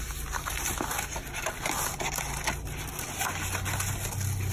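Paper pages of a handmade junk journal rustling and crinkling, with scattered soft clicks and taps as a fold-out flap is opened and handled, over a faint low hum.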